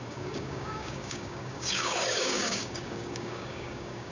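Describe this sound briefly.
Painter's tape pulled off the roll in two long rips, each falling in pitch, with a few short sharp snaps between as strips are torn off.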